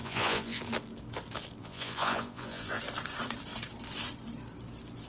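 Yellow padded paper mailer crinkling and tearing as it is cut open with a knife, in a row of short rustling bursts, the loudest about half a second in.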